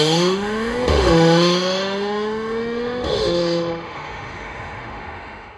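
2015 Audi S5's supercharged 3.0-litre V6, breathing through a dual exhaust with the resonator replaced by an X-pipe, accelerating away. The engine note rises, drops at two gear shifts about one and three seconds in, then fades into the distance and cuts off suddenly near the end.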